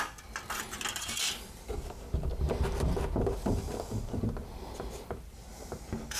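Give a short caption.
Handling noise as the two halves of a cracked plastic bumper cover are pulled together and foil tape is worked onto the joint: a scattered run of light clicks, knocks and crinkles.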